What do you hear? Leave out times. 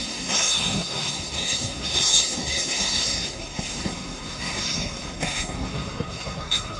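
Northern Class 170 Turbostar diesel multiple unit moving through the station tracks, with a low rumble of wheels and engine throughout.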